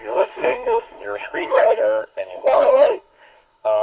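Speech only: a person talking in short phrases, the voice sounding thin, with little above the middle of the range, as over a phone line. It breaks off for a moment about three seconds in, then picks up again.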